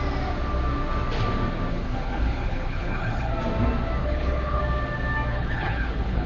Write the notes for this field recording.
Small town, Traffic sound, Walking in the temple